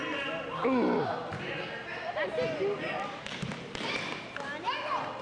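A basketball bouncing on a gym floor, with a few sharp impacts around the middle, among overlapping shouts and calls of children and spectators that echo in a large hall.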